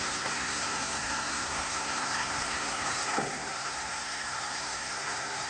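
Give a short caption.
A forklift runs briefly.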